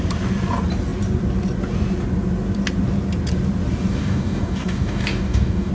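Steady low hum of industrial sewing machines in a garment workroom, with a few scattered light clicks and ticks as fabric is handled at a Juki lockstitch machine.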